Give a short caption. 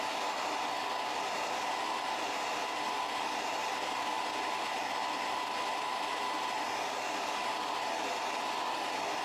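Handheld hair dryer switched on and running at a steady pitch: a loud, even rush of blown air with a steady whine under it.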